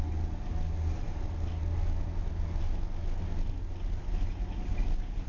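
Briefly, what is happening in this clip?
Cabin of an old FVV tram under way: a steady low rumble of the running car.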